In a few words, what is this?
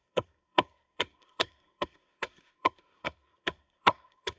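axe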